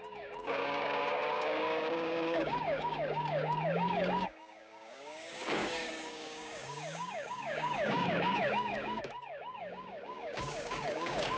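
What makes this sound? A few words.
police siren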